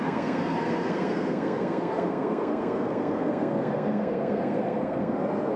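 Steel roller coaster train running along its track, a loud, steady rumble.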